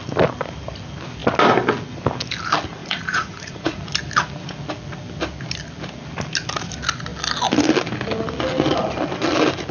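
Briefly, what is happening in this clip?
Close-miked crunching and chewing of potato chips and Kurkure snacks eaten by hand, bite after bite.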